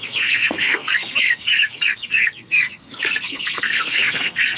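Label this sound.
chickens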